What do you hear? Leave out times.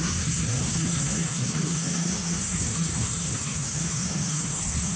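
Steady outdoor background noise.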